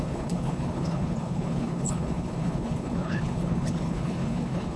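Steady low hum of an idling car, with a few faint, short distant calls.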